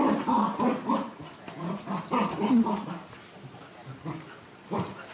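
Cocker spaniel whimpering in short whines that rise and fall, loudest over the first three seconds and fainter after.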